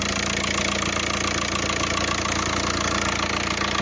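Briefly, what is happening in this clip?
VW Passat's 2.0 TDI pumpe-düse four-cylinder diesel engine idling steadily, cold.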